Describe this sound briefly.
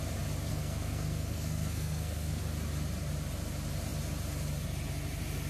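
Tractor-powered wheat thresher running steadily: a continuous low engine drone under the whir of the belt-driven threshing drum.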